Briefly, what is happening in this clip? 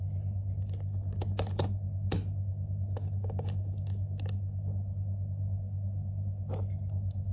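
LEGO Technic plastic parts clicking, snapping and rattling as they are fitted together by hand. The clicks are irregular and scattered.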